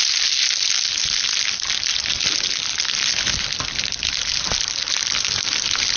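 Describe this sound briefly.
Bubble wrap being crinkled and rubbed close to the microphone.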